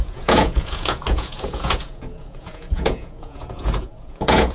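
Hands handling trading-card packs and a cardboard card box, making wrapper and cardboard rustling in several short bursts with light knocks on the table.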